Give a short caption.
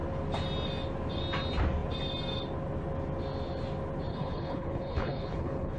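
Passenger compartment of a MAN Lion's City G articulated city bus standing at a stop.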